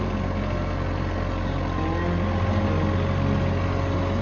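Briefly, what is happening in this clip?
RK25 compact tractor's diesel engine running steadily as the tractor drives slowly along a gravel lane.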